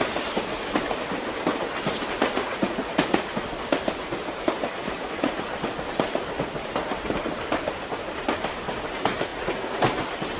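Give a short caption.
Running noise inside a moving electric commuter train carriage: a steady rumble with frequent clacks and rattles of the wheels over the track.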